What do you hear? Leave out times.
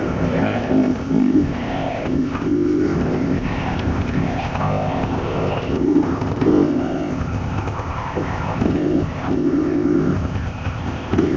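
Racing engines running hard, their pitch rising and falling over and over as they accelerate and back off. Several engines overlap.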